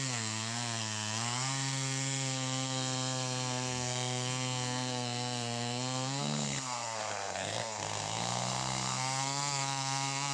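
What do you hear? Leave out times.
Wizard two-stroke chainsaw running at speed and cutting through a log.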